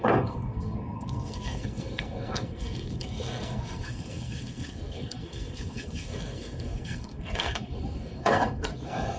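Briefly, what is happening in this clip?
TOS milling machine running steadily.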